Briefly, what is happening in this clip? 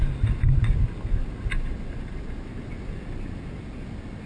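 A few faint, scattered knocks and clicks over a quiet background.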